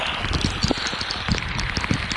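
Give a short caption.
Heavy rain pouring onto floodwater: a dense, loud hiss peppered with many sharp taps of drops striking close to the microphone.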